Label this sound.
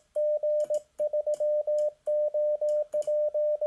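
Morse code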